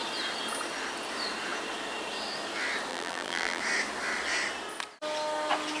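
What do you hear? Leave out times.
Birds calling, with many short calls over a steady background hiss.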